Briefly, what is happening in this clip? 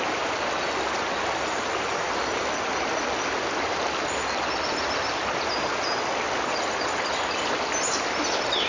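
Steady rush of water from a cascading waterfall and stream.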